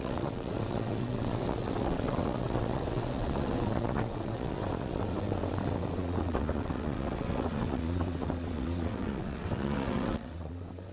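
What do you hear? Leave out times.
Twin brushless motors with 10-inch propellers on an RC glider droning steadily in flight, with wind rushing over the microphone.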